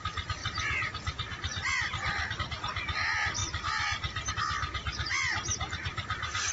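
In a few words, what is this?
crow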